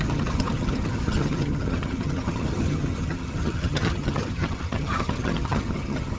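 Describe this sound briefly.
Mountain bike riding fast down a dirt trail: wind rushing over the camera microphone, tyres rolling and crunching over dirt and rock, and a constant clatter of chain and frame over bumps.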